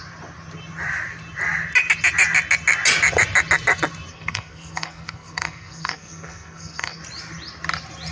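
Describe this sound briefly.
Birds calling.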